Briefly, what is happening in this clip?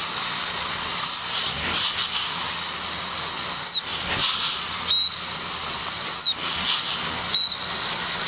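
Milling machine plunging a four-flute 5/8-inch end mill through a clamped stack of aluminum blocks and thin shims.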